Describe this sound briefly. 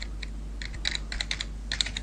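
Computer keyboard keystrokes as a password is typed.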